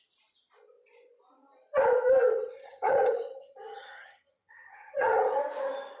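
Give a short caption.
A dog barking in short, loud barks.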